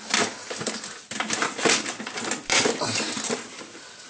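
Plastic housing and motor assembly of an Electrolux Turbomatic Z380 vacuum cleaner being worked loose by hand: irregular clicks, knocks and rattles, with one sharp click about two and a half seconds in.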